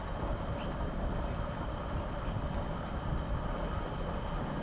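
Evening jungle ambience: crickets keeping up a steady high trill and a few short bird chirps, over a steady low rumble.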